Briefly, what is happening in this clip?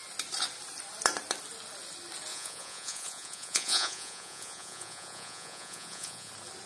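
Vegetable cutlets deep-frying in hot oil in an iron kadhai: a steady sizzle, with sharp clinks of a metal slotted spoon against the pan now and then as they are turned.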